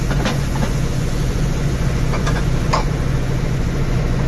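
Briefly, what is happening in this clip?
A steady low machine hum that doesn't change, with a few scattered light clicks and taps.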